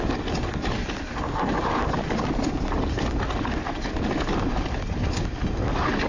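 Mountain bike riding fast over a rough dirt trail: tyres on dirt and gravel, with the bike knocking and rattling over bumps and a low rumble of wind on the microphone.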